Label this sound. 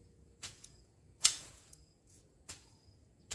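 hoe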